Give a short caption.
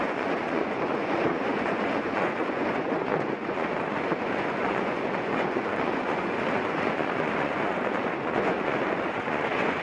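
Steady rushing noise of a mountain bike being ridden along the trail, with air rushing over the microphone and the tyres rolling on the ground, at an even level throughout.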